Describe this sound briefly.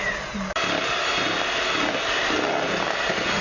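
Electric hand mixer running steadily, its beaters whipping cream in a plastic bowl.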